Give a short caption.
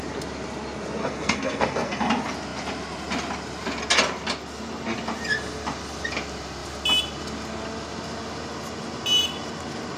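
Hyundai 210 crawler excavator's diesel engine running under load.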